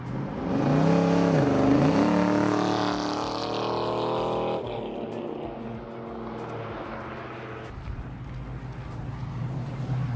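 LQ4 6.0-litre V8 accelerating at about half throttle. Its pitch climbs, dips briefly and climbs again, then cuts off suddenly about five seconds in. A low steady engine rumble follows and grows louder near the end.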